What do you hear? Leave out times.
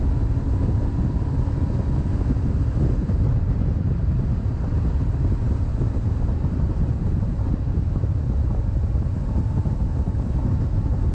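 Wind buffeting the microphone of a BMW boxer-twin motorcycle riding at steady speed, with the engine's drone under it, its pitch drifting slightly up and down.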